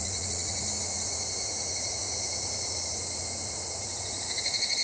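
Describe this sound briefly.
Higurashi (evening cicadas, Tanna japonensis) calling over a steady high-pitched insect chorus.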